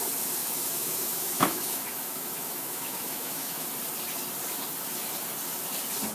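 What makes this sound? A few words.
water tap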